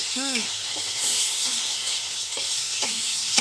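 Bitter melon, tempeh and tofu sizzling in a hot enamel wok as they are stir-fried, with the utensil knocking against the pan now and then. The sizzle grows louder about a second in.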